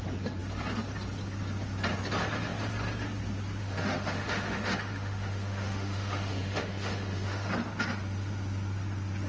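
Komatsu hydraulic excavator's diesel engine running with a steady low drone, with scattered knocks as its bucket works in rock and soil.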